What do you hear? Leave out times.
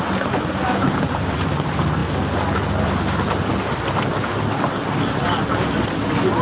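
Floodwater splashing and sloshing as it is churned up in a flooded street.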